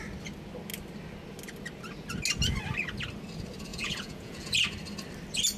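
Budgerigars giving short, sharp chirps and squawks at irregular intervals. The loudest call comes just before five seconds in, followed by a quick pair of calls near the end.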